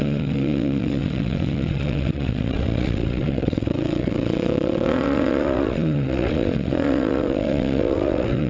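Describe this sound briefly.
KTM motocross bike's engine heard from on board, revving up and dropping back over and over as it is ridden hard along a dirt track, with a constant rush of wind on the microphone and a couple of sharp knocks from the bumps.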